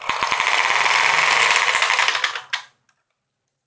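Adhesive tape being pulled off its roll: a loud, rasping rip with fast crackling, lasting about three seconds and stopping abruptly.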